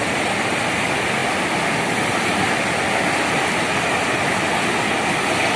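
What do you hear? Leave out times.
Steady rushing of a fast-flowing, swollen river carrying muddy floodwater.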